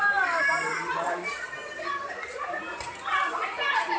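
Lively overlapping voices of a small group chattering and calling out to one another, many of them high-pitched.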